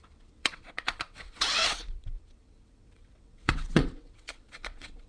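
Plastic clicks and knocks from handling a cordless drill and its battery pack, with a short scraping slide about one and a half seconds in and a louder clatter of knocks about four seconds in.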